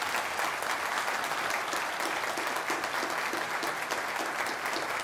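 A large crowd applauding, many hands clapping at once in a dense, steady patter; it breaks out suddenly.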